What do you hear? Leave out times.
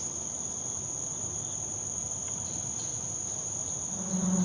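Steady high insect chorus in woodland.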